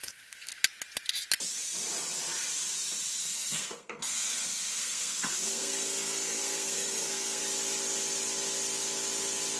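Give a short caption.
Hypertherm Powermax 45 XP plasma cutter cutting steel plate: a steady hiss of air and arc.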